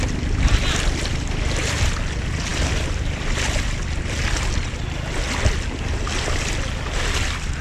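Fast-flowing floodwater rushing across a road, with a regular slosh about every three-quarters of a second as someone wades forward through it, and wind buffeting the microphone.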